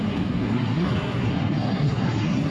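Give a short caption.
Outdoor park ambience: a steady low background rumble, with a few short, separate bird chirps through it.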